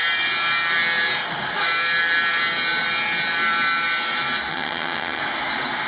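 Sound-equipped model Baldwin Centipede diesel locomotive blowing its horn through its small onboard speaker: two long blasts, the first about a second and a half, the second about two and a half seconds, over a steady engine sound.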